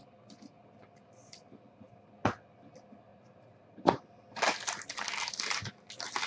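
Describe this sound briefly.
Plastic wrapper of a pack of 2016 Bowman Draft baseball cards crinkling and tearing as the pack is opened.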